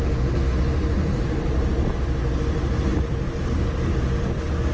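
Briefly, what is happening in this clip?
Lake passenger ferry under way: its engine gives a steady low drone, mixed with water rushing past the hull.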